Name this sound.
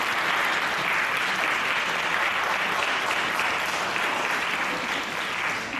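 applause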